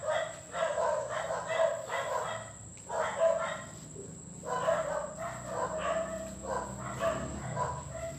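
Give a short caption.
A dog barking over and over in short, quick barks, with only brief pauses.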